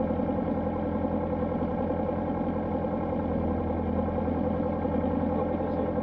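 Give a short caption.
Piper PA-28-161's four-cylinder Lycoming engine idling steadily, heard from inside the cockpit with the propeller turning.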